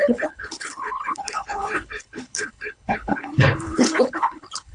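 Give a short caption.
Flock of free-range chickens clucking.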